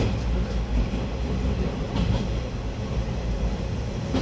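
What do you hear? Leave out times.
KiHa 120 diesel railcar running along jointed track.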